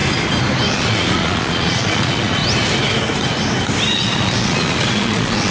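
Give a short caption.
Birds chirping: many short, high calls, some rising and some falling, over a low steady outdoor hum.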